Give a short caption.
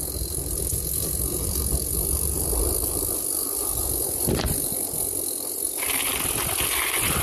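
Bicycle tyres rolling, first with a low rumble over a wooden boardwalk.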